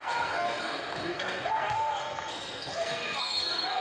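Live basketball game sound in a gym: a basketball bouncing on the hardwood floor and sneakers squeaking, with players' voices behind. The sound cuts in suddenly just after the start.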